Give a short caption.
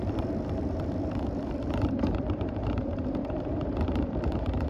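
Steady riding noise of a bicycle, its tyres rolling on the pavement.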